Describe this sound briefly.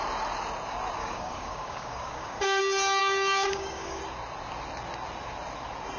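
Steady traffic noise from a line of idling trucks and buses.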